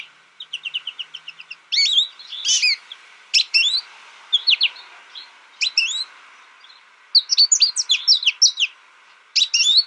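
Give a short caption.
American goldfinch singing: quick runs of high twittering chirps and warbled phrases.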